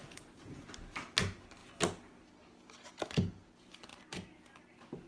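Trading cards being flipped through by hand and laid down on a wooden table: a few scattered light taps and flicks with quiet between.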